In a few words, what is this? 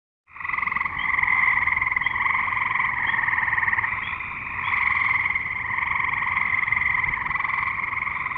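frog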